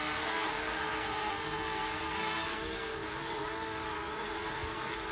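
DJI Mavic Mini quadcopter hovering, its propellers whirring in a steady, high-pitched buzz with slight wavers in pitch.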